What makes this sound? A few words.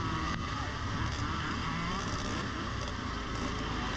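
motocross bikes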